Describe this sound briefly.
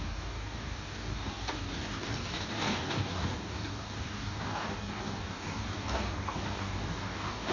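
Komatsu hydraulic crawler excavators working in rock: a steady diesel engine drone, broken a handful of times by short clanks and clatters as the steel bucket digs into and drops broken stone.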